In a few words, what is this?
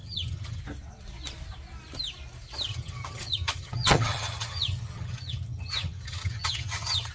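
chick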